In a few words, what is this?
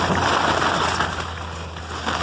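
puppies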